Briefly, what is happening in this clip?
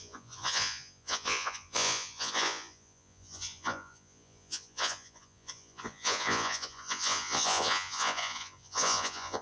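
Resin scale-model Honda Civic Type R cracking and snapping under bare feet.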